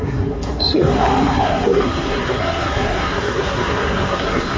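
A short keypad beep as the # key is pressed on a Royal Vision bottle-drop vending machine, then a knock and the machine's delivery mechanism motors starting up, with a whine that rises and falls in pitch and a second knock near two seconds in. The motors then settle into a steady whirring whine that creeps slowly upward, the machine running through its calibration.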